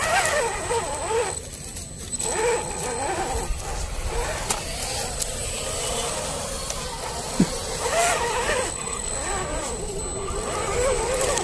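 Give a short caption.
Electric motor and gearbox of a 1/10 scale RC rock crawler whining, the pitch rising and falling with the throttle as it crawls through mud and over rocks.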